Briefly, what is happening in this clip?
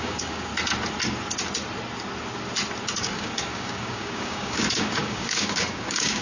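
Hand wrench tightening a brake caliper mounting bolt.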